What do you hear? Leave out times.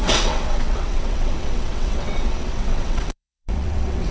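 Alexander Dennis Enviro500 MMC double-decker bus running, heard from the upper deck as a steady low rumble.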